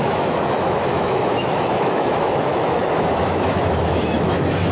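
Long Island Rail Road passenger train passing close at speed: a steady rush and rumble of wheels on rail, with a deeper low rumble growing about four seconds in.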